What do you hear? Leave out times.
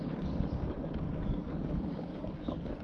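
Steady rumble of a baby stroller's wheels rolling over a paved sidewalk, with faint ticks and footsteps.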